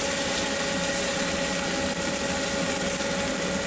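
Chicken frying in a small pan on a canister gas camp stove: a steady sizzling hiss, with a steady mechanical hum underneath.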